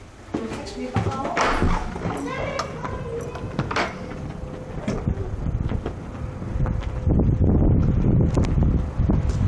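A heavy door opening, then strong wind buffeting the microphone from about six and a half seconds in.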